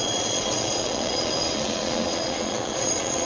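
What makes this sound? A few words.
bandsaw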